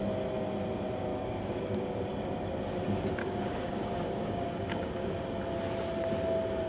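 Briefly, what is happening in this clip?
E5 series Shinkansen heard from inside a passenger car.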